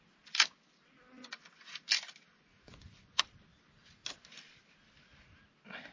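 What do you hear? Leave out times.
Dry sticks cracking as firewood is gathered and snapped by hand.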